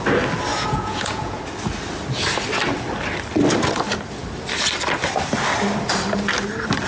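Paper pages of a spiral-bound notebook being leafed through and flipped, with rustling and several sharp clicks and taps. The loudest is a dull knock about three and a half seconds in.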